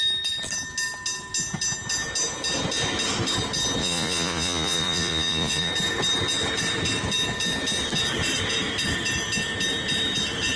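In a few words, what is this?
level crossing bell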